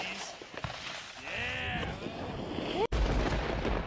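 Snowboard sliding over snow, with voices in the background. About three seconds in it cuts off suddenly into a deep rumbling boom from an intro logo sting.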